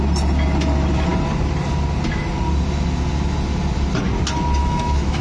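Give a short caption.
Sumitomo SH120Z3 hydraulic excavator running steadily under operation, a constant low diesel hum with brief whines coming and going and a few sharp clanks as the boom and upper structure are worked.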